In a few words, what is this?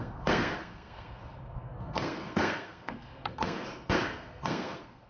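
pistol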